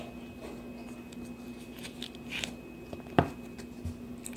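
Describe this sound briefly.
A few scattered short clicks and knocks, about seven in all, over a faint steady hum.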